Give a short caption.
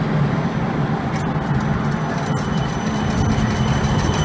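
West Midlands Metro CAF Urbos 3 tram moving off past at low speed, a steady low rumble.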